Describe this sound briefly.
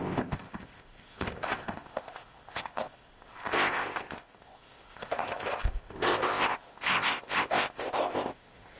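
Dried cassava chips rustling and clattering in irregular bursts as they are poured and scooped from a plastic tray onto a woven bamboo tray.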